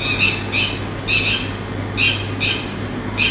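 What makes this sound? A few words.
birds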